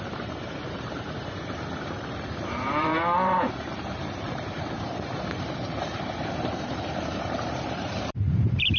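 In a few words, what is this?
bird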